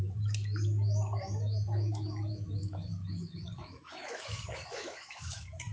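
Pool water lapping and sloshing against a camera held at the waterline, heard as a muffled low rumble with small drips and ticks. A noisier burst of sloshing comes about four seconds in.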